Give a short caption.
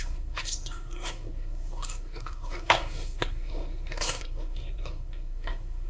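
Close-up chewing and biting as pizza and seasoned fries are eaten, with many small sharp, irregular mouth clicks and crunches over a steady low hum.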